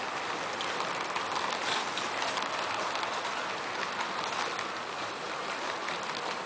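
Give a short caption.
Frateschi HO-scale model trains running on layout track: a steady motor whir with small clicks of wheels over the rail joints.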